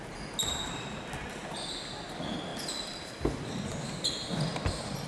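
Basketball bouncing on an indoor court with a few dull thuds, mixed with repeated short, high squeaks of sneakers on the floor.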